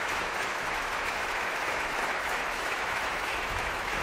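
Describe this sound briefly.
Concert hall audience applauding, a steady, even clapping that slowly dies away.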